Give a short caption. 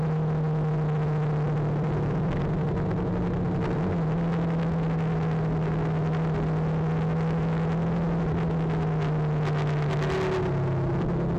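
Motorcycle engine running steadily at cruising speed, heard from the riding bike with loud wind and road noise.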